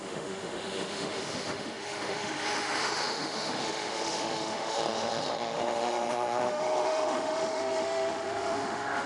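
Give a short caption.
A motor vehicle's engine on the road.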